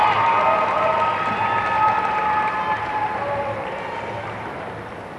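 Spectator crowd applauding and cheering, with scattered shouts, dying away gradually over several seconds.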